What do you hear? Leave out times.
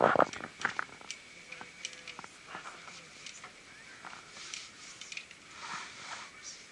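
Steel carabiners and a zipline trolley pulley clinking and rattling as they are clipped onto a steel cable, with handling rustle and a few sharp clicks.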